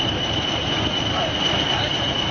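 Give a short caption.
Railway coach wheels squealing on a curve.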